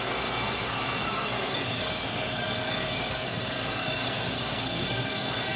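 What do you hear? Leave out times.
Hermle UWF1000 universal milling machine running under power: a steady loud whir of motor and gearbox with several steady whining tones.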